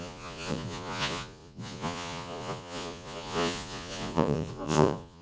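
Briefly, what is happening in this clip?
Cardboard box flaps and a clear plastic bag being handled, with rustling, crinkling and small clicks, in several spells with short pauses, as an electric bilge pump is unpacked from its box and plastic wrapping.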